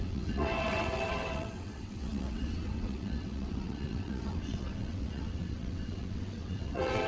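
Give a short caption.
Tri-Rail commuter train's horn sounding for a grade crossing, heard from inside a passenger coach.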